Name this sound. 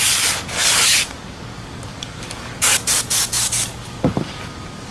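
sanding pad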